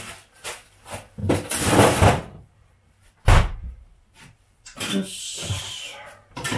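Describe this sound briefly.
Household handling sounds in a small kitchen: a run of short knocks and clatters.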